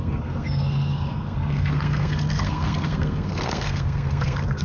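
A small hooked bass thrashing and splashing at the water's surface as it is reeled in, with irregular splashes from about two seconds in, over a steady low hum.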